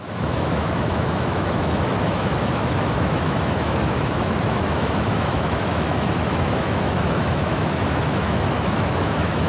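Steady rush of water from a large waterfall cascading down stepped rock ledges, fading in over the first half-second.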